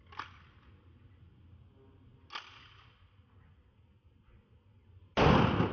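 Two pistol shots about two seconds apart, each cracking sharply and dying away in a short echo, followed near the end by a much louder sudden noise that carries on.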